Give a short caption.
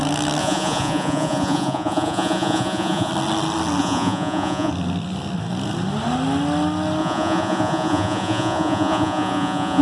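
Demolition derby car engines revving hard, several at once, their pitch repeatedly climbing, holding and dropping as the cars push and ram one another.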